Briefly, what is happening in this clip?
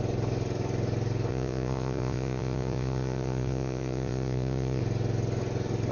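Small 3 hp petrol engine of a fire-fighting water pump running steadily and faintly at part throttle with the choke on, warming up after a cold start.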